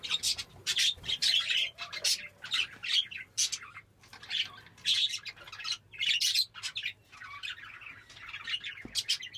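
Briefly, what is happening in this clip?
Budgerigars chattering, a dense, rapid run of high chirps and warbles that goes on with only brief gaps.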